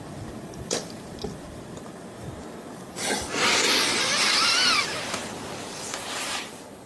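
Close-up kissing: a sharp wet smack a little after half a second in, then heavy breathing with a breathy moan that rises and falls, from about three to six and a half seconds in.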